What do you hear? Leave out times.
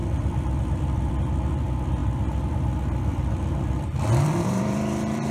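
Drag race car engines idling with a loud, dense rumble at the starting line.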